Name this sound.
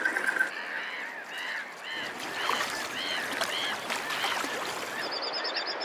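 ducks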